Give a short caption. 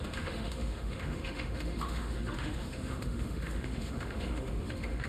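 Medu vada batter rings deep-frying in a wide pan of hot oil: a steady sizzle full of quick crackles and pops, over a steady low hum.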